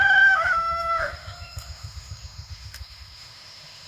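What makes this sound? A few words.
rooster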